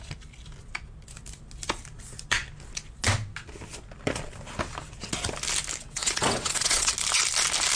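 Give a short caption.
Baseball cards and plastic sleeves being handled, with scattered sharp clicks and snaps.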